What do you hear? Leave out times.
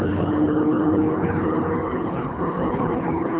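Porsche 911 GT3's naturally aspirated flat-six engine at high revs.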